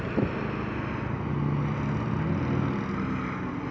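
Motorcycle engines running at low speed, the engine note shifting up and down. A short sharp sound is heard about half a second in.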